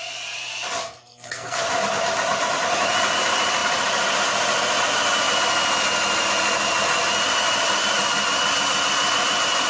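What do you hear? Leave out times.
Electric drill turning an adjustable hole cutter through a wooden board, finishing the hole from the back side so the wood doesn't blow out.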